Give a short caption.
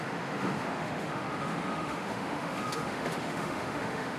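Steady city street noise from passing road traffic, with a faint thin high tone that comes and goes.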